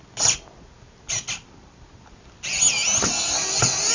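Wow Stick electric precision screwdriver running as it unscrews a small side screw from a camera's metal top plate: a high, wavering whine that starts about two and a half seconds in and carries on. Two short clicks come before it.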